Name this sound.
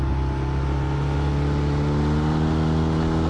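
outboard motor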